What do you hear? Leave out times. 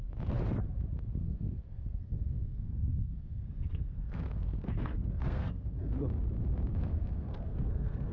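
Wind buffeting the microphone as a steady low rumble.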